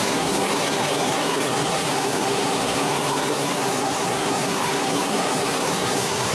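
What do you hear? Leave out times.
Cabin noise of a Cessna 172SP in cruise flight: its four-cylinder Lycoming IO-360 engine and propeller running steadily, mixed with wind rush, as heard inside the cockpit. A steady hum with a couple of constant tones runs through it.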